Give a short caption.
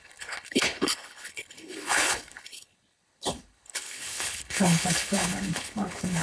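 Cosmetics packaging being handled and torn open: crinkling and tearing.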